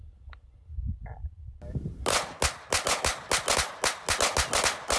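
Rapid gunfire from two shooters firing together: about fifteen sharp shots in three seconds, in an uneven rhythm, starting a little over two seconds in. Before the shots there is only a low rumble.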